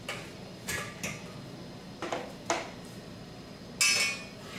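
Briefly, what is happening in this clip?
Sharp metal clanks and knocks of a stainless-steel guitar cutter (wire chocolate cutter) being worked and handled, about a dozen separate strikes.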